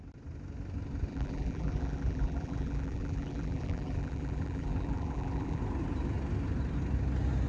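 A vehicle engine idling steadily with a low hum. It fades in after a brief dip near the start.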